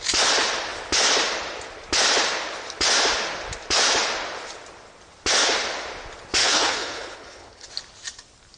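Mossberg 590A1 pump-action shotgun firing seven shots at steel plate targets, about one a second, with a longer pause after the fifth shot.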